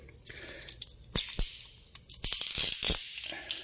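Sharp clicks and crackling as a chafed throttle-body wiring harness, in a coiled-spring sheath, is worked by hand and with wire cutters, with a quick run of clicks about two and a half to three seconds in.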